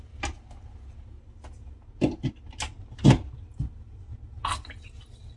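Handling of a plastic pet water fountain: several faint, irregular clicks and knocks, with the louder ones near the middle, over a faint low hum.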